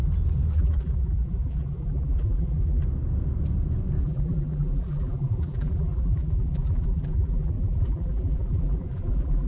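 Road and engine noise heard from inside a moving car's cabin: a steady low rumble of tyres and engine on a winding road.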